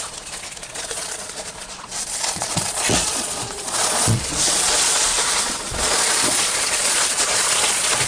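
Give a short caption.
Plastic packaging bag crinkling in irregular bursts as it is pulled and peeled off a boxed hot air soldering station.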